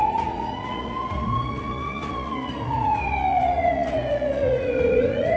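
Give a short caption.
Ambulance siren wailing. Its pitch climbs quickly.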